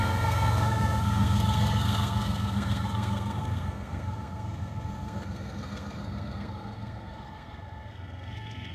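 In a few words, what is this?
diesel locomotive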